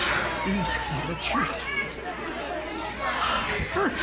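Indistinct chatter: several voices talking at once, none of them clear.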